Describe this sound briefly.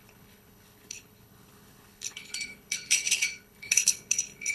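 Metal medals clinking and jingling against each other as they are handled on a wall-mounted medal hanger.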